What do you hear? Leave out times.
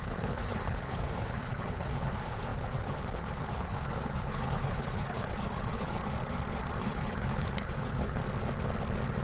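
Steady low rumble of river cruise-ship engines mixed with wind noise on the microphone.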